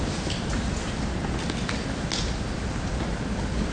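Hushed concert hall as an orchestra waits to play: low steady room hum with faint rustles and small clicks, and one sharp click a little past halfway.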